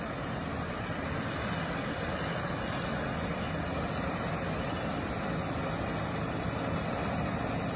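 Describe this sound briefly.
John Deere 9660 STS combine harvester running steadily while harvesting wheat: a constant engine drone with the noise of the machinery.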